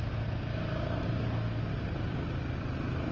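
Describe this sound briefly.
Sport ATV engine running under throttle while riding over sand, heard from on board.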